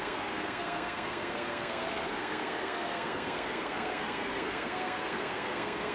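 Loud, steady hiss of television static (white noise), with a few faint steady tones beneath it.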